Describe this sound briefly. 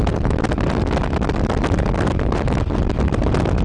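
Steady road and wind noise of a car at highway speed, heard from inside the car.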